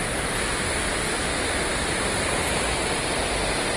Sanxia District, New Taipei City - Stream